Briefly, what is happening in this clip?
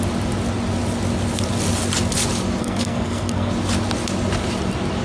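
Wood fire crackling in a hobo stove, with scattered small snaps and pops over a steady low hum.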